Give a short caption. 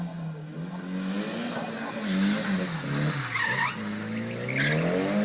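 Nissan 180SX drifting on wet tarmac.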